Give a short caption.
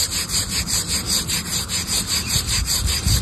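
Wire fitting brush scrubbing the inside of a copper pipe fitting, a fast, even scratching rhythm, cleaning the fitting's bore before it is fluxed and soldered.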